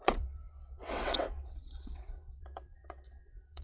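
Gloved hands handling a laptop's display panel: a sharp click, a brief rustle about a second in, then several light clicks, over a steady low hum.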